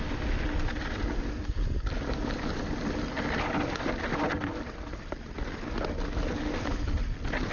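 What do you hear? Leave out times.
Wind buffeting the microphone of a handlebar-mounted camera as an enduro mountain bike descends a dirt trail at speed, with tyres on loose dirt and the bike rattling and knocking over bumps.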